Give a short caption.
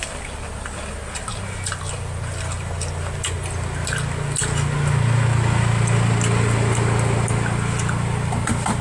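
A person chewing and biting soft fruit, with scattered small mouth clicks and smacks.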